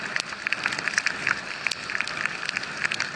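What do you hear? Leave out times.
Skis sliding downhill over fresh powder: a steady hiss of snow with many small crackles and ticks.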